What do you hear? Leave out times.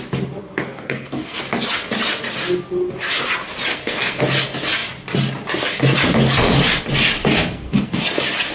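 A black plastic spatula stirring thick carrot and coconut cake batter in a plastic mixing bowl by hand.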